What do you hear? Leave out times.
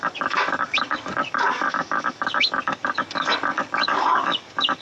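Chickens clucking, with chicks cheeping in quick high chirps throughout.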